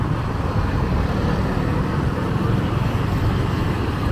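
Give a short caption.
Strong wind buffeting the microphone over steady road traffic noise.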